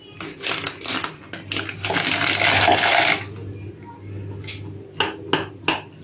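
Scattered light clicks and taps of a metal spoon against a plastic bowl, with a short rustle about two and a half seconds in, as food colouring is worked into syrupy cubes.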